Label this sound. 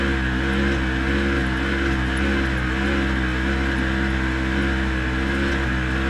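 UTV engine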